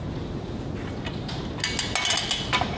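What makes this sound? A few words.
ratchet wrench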